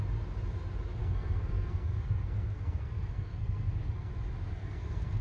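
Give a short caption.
Steady low road and engine rumble heard from inside a car's cabin while it drives in traffic.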